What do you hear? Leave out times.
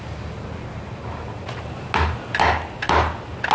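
A metal trimmer shaft tube, held by its handle, knocked down again and again onto a bushing that stands on a wooden stump, forcing the press-fit bushing into the tube.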